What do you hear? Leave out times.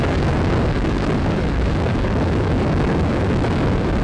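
Motorcycle riding at road speed: a loud, steady rush of wind buffeting the microphone over the engine's running drone.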